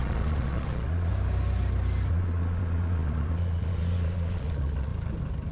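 Diesel engine of a large rough-terrain forklift running steadily at close range, with a strong low hum.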